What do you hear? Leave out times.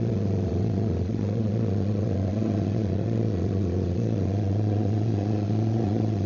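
Kawasaki Ninja 650's parallel-twin engine running through a DRIFT XAUST aftermarket full exhaust with dual exits.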